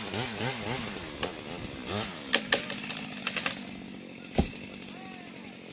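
A chainsaw engine revved up and down in quick throttle blips, then dropping back to a steady run, with a few sharp knocks and one louder thump.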